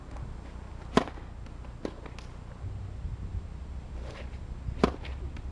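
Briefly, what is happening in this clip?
Tennis rackets hitting a tennis ball: sharp pops of the strung racket on the ball.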